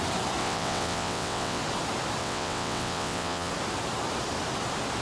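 A large tiered waterfall running high with muddy floodwater: a steady, even rush of falling water.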